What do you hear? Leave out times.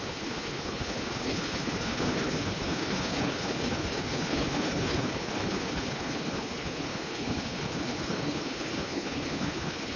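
Heavy thunderstorm rain pouring down steadily, an even, unbroken rushing hiss.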